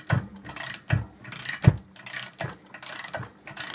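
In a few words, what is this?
ratchet wrench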